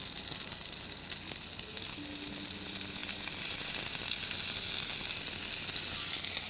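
Butter melting and sizzling in a hot stainless-steel saucepan of lamb and fresh herbs: a steady frying hiss that grows a little louder about halfway through.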